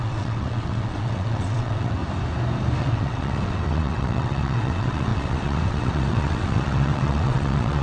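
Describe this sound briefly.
Train rumbling, a steady low diesel drone with faint steady tones above it, growing gradually louder.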